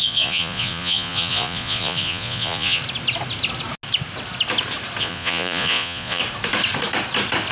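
Birds calling: rapid, repeated short chirps without a break, apart from a brief cut-out about three and a half seconds in.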